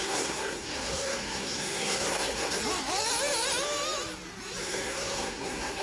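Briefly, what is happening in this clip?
Several radio-controlled off-road race buggies running together, their small high-revving engines whining and rising and falling in pitch as they accelerate and brake around the track.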